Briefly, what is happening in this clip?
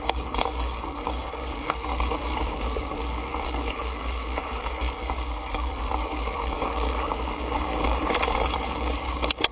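Mountain bike ridden over a dry, stony dirt singletrack, heard from a handlebar-mounted camera: a steady wind rumble on the microphone over tyre noise, with frequent rattles and knocks as the bike goes over bumps.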